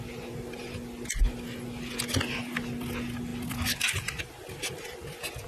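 Light ticks and scrapes of a pencil marking a maple board against a tape measure's blade, with a sharper knock about one and a half seconds in, over a faint steady hum.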